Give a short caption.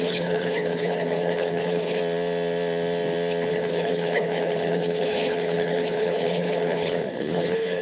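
A small engine running at a steady speed.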